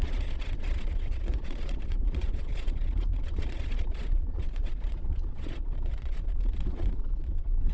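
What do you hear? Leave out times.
A Jeep driving slowly over a rough, rocky dirt track, heard from inside the cab: a steady low rumble from the drivetrain and tyres, with constant small clicks and rattles as the tyres go over gravel and stones.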